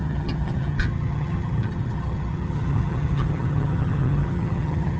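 Diesel engines of JCB 3DX backhoe loaders running steadily while digging, with a single sharp knock about a second in.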